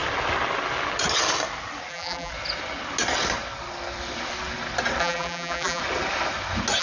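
A utensil stirring and scraping food in a cooking pot: four short, sharp scrapes over a steady low hiss of cooking.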